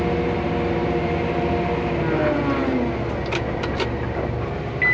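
John Deere tractor engine running steadily under load while planting, heard from inside the cab. A few sharp clicks come about three and a half to four seconds in, and a short high beep near the end.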